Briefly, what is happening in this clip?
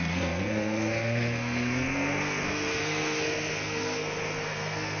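Yamaha jet ski engine revving up as it pulls away.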